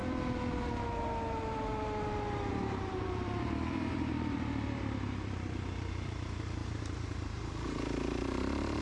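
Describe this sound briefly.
Single-cylinder dual-sport motorcycle engine running under way on a dirt road, rising and falling in pitch with throttle and gear changes.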